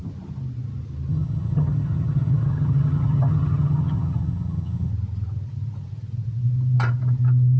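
Low engine rumble that swells twice, with a single sharp clank near the end.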